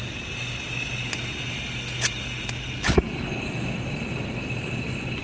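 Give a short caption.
Hose-fed portable gas stove burner: a few sharp clicks.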